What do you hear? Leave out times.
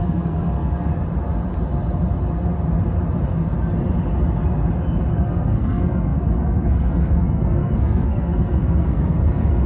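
Freight train's diesel locomotives rumbling as they approach and roll onto a steel truss railroad bridge. The low, steady drone slowly grows louder as the train draws nearer.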